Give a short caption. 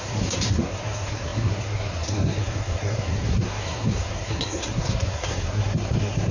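Koftas frying gently in oil in a metal wok on a low flame: light irregular crackling of the oil, with a few sharp clicks and scrapes of a perforated metal spatula against the wok.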